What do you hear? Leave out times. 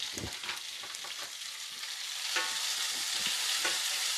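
Sliced onions and green chilli sizzling in hot oil in a stainless steel pan, stirred with a utensil that scrapes and taps the metal, some taps ringing briefly.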